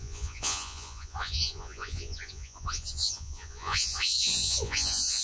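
Baby vervet monkeys calling: short squeals that slide up and down in pitch, then loud, harsh screams from about four seconds in.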